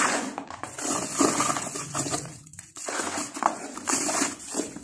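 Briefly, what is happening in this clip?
Dry sand-cement dirt crumbled and rubbed between bare hands, a gritty crunching with a sandy hiss that comes in repeated bursts.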